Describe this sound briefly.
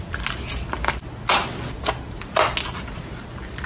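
Pink slime being squished, pressed and stretched by hand, giving irregular sticky clicks and small air pops.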